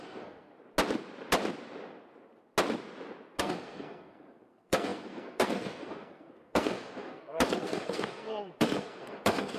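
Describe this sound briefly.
Semi-automatic rifle fire from M4-style carbines.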